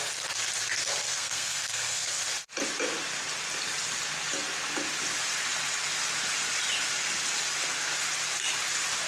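Samosas deep-frying in a pan of oil: a steady sizzle with small crackles and pops, briefly cutting out about two and a half seconds in.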